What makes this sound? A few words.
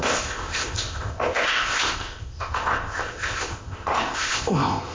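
spatula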